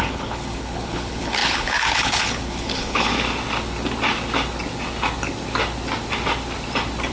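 Biting into and chewing a crisp layered wafer-and-chocolate bar: one loud crunch about one and a half seconds in, then many small crunches of chewing.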